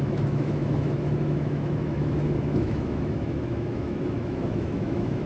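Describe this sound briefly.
Scania DC12 06 inline-six diesel engine (380 hp) of a Scania K380 bus running steadily, its low note shifting pitch a couple of times.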